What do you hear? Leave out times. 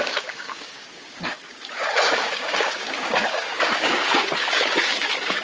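Two Barbado da Terceira dogs wading and splashing through a shallow stream, water sloshing and splattering around their legs.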